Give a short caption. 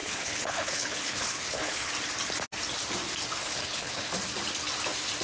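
Steady rain falling on wet concrete pavement: an even hiss of patter with scattered drips.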